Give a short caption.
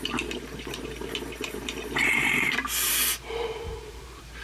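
Water bubbling through a small glass dab rig as a dab is inhaled through it.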